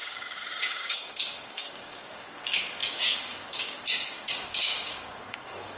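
A Rottweiler sniffing and snorting at a plastic ball in short, hissy bursts, irregularly, two or three a second. Before that, a steady high-pitched whine stops about half a second in.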